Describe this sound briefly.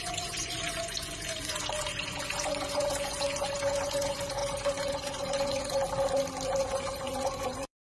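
A stream of water pouring into a stainless steel pot, filling it. The pot gives a ringing tone that slowly falls in pitch as it fills.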